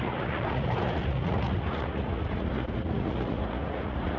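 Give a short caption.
Twin GE F414 turbofan engines of Boeing F/A-18F Super Hornets flying a display, a loud continuous jet roar.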